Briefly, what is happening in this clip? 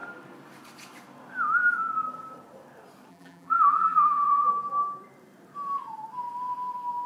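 A person whistling a slow tune in several held notes with slides between them, the last phrase falling.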